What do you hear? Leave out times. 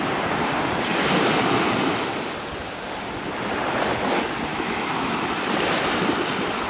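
Small sea waves breaking and washing up on a sandy shore.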